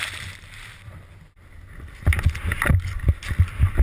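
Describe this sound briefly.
Skis cutting through deep powder snow, a rushing spray of snow in loud surges with quieter stretches between, with wind rumble on the GoPro's microphone.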